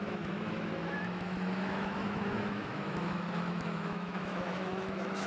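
Several banger racing cars' engines running hard together as a pack goes round a shale oval, making a loud steady drone.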